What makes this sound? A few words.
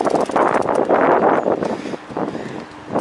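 bicycle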